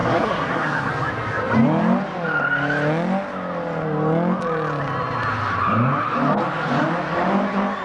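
Opel Kadett C engine revving up and down again and again, about once a second, with its tyres squealing as the car slides through tight turns around cones.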